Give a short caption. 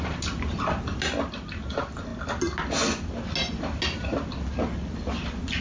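Close-up eating sounds: wet chewing, lip smacks and irregular crisp clicks and crackles as a spicy sweet-snail salad is eaten, with lettuce leaves handled and torn.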